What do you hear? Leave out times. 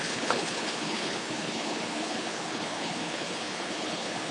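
Ford Mondeo III 2.0 litre CJBA Duratec four-cylinder petrol engine idling steadily, heard up close under the bonnet.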